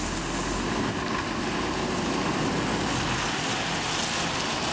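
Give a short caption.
Fire trucks' diesel engines running as they pull out and drive off.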